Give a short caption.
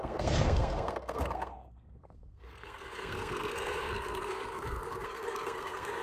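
Hard plastic toy truck wheels rolling on concrete.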